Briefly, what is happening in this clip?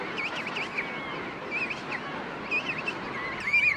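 King penguin colony calling: a dense chorus of many overlapping, wavering calls.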